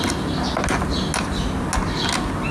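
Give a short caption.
Allen key turning a screw into a metal kayak fitting.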